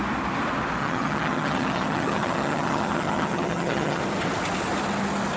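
Diesel engine of a multi-axle vacuum tanker lorry running steadily as it drives past and away, with tyre and road noise.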